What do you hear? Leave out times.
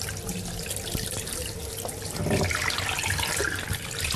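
Tap water running in a steady stream onto a raw, gutted rooster carcass in a sink, with irregular splashes and wet knocks as hands rub and turn the meat under the flow.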